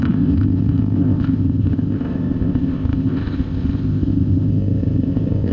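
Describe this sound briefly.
Yamaha Raptor 700 quad's single-cylinder four-stroke engine running steadily under way on a dirt track.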